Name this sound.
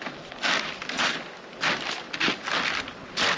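plastic sheeting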